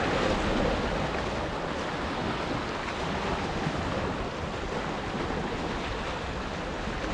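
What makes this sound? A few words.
sea waves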